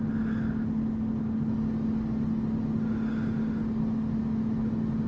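A steady low hum at one pitch over a soft, even hiss: constant background noise from the room or the recording setup, with no distinct event.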